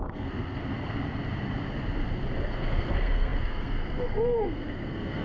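A camera plunges into a pool off a rock water slide: the sound goes muffled underwater for about half a second, then surfaces into the steady rush of a waterfall and sloshing water. A short rising-and-falling voice sound comes about four and a half seconds in.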